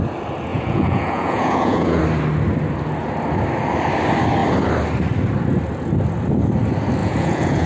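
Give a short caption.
Road noise from a bicycle ride through city streets: a steady rush of wheels, wind and traffic.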